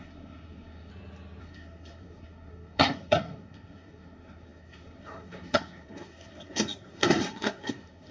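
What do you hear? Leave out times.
Wooden rice paddle knocking and scraping against the inner pot of a rice cooker while fluffing freshly cooked rice. It makes irregular clicks and taps.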